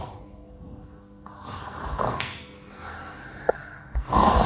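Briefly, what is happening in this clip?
A young boy roaring like a lion: four rough, breathy growling roars, the first the loudest and the later ones weaker.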